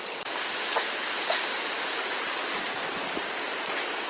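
Steady outdoor background hiss with no voices, and a faint click about a second in.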